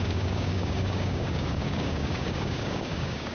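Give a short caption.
Small outboard motor driving an inflatable tender at planing speed: a steady low drone under a rush of wind and spray on the microphone.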